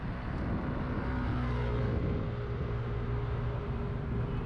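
A car passing close by on the road, its engine hum building about one and a half seconds in and then holding steady.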